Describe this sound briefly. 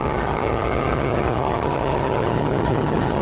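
Trane XB13 5-ton heat pump outdoor unit running steadily in cooling mode. Its Alliance scroll compressor hums with several steady tones under the rushing air of the Genteq condenser fan.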